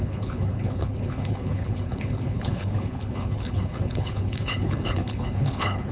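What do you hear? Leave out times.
A Cavalier King Charles spaniel and a Shih Tzu chewing and licking up chopped boiled eggs and ham from plates, with many small wet smacks and clicks. A steady low hum runs underneath.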